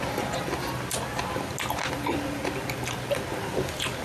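Close-miked biting and chewing of firm unripe mango slices, with irregular crisp crunches and wet mouth clicks.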